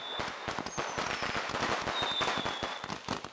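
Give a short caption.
Two fireworks going off at once.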